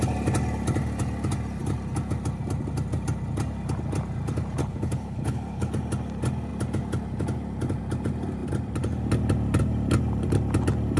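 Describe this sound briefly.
A 1963 Jawa 354 motorcycle's two-stroke engine idles steadily.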